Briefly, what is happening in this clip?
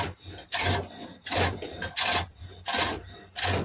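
Hook tool cutting cherrywood on a foot-powered pole lathe as the bowl's foot is shaped.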